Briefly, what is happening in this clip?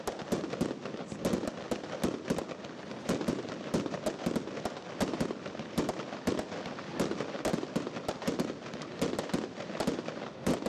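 Fireworks display.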